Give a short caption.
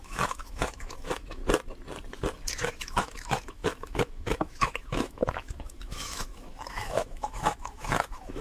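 Hard frozen matcha ice being bitten and crunched between the teeth: a dense, continuous run of sharp cracks and crunches.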